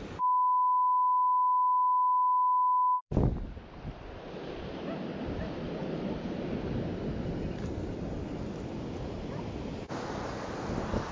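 A steady one-pitch censor bleep, held for about three seconds about half a second in, blanks out the sound entirely while it masks swearing. A brief sharp knock as the sound comes back, then steady wind buffeting the microphone over lapping sea water.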